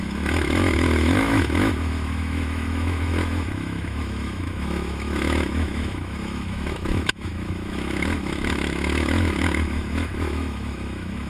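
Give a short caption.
ATV engine running hard over a rough dirt trail, rising and falling as the throttle is worked, heard from a camera mounted on the quad. Scraping and clattering from the machine over the ground run under it.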